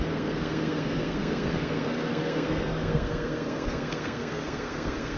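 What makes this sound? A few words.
fan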